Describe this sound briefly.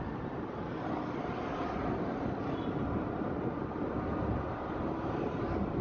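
Steady road and wind noise from riding a motor scooter on wet asphalt, with the scooter's engine humming underneath.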